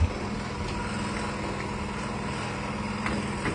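Steady hum of workshop machinery with an even low drone. A soft thump comes about a third of half a second in, and a couple of faint light clicks come near the end.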